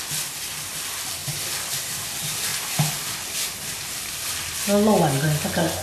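Wet, irregular squelching of raw chopped shrimp and ground pork filling kneaded by a plastic-gloved hand in a stainless steel bowl.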